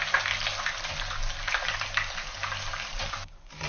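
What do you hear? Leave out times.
A kitchen knife chopping shallots on a plastic cutting board.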